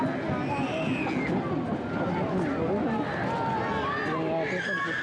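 Several people talking at once, their voices overlapping into a busy chatter, with a higher voice calling out briefly a little over half a second in.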